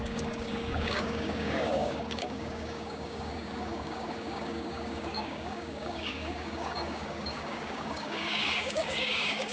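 Bow-mounted electric trolling motor on a small aluminium boat humming steadily, stopping about eight seconds in. A sharp click comes a couple of seconds in, and short bursts of hiss follow near the end.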